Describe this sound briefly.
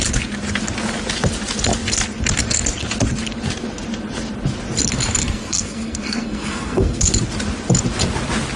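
Poker chips clicking and clacking together in irregular little clusters as they are handled at the table, over a faint steady hum.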